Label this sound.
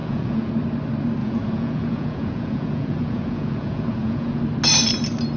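hum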